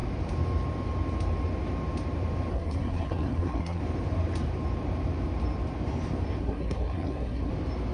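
Interior running sound of a Meitetsu 3300 series electric commuter train underway: a steady low rumble of wheels and running gear with a faint steady whine over it, and a few light ticks.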